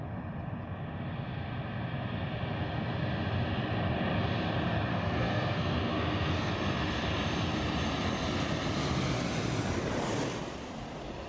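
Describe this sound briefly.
Twin-engine jet airliner on final approach passing low overhead.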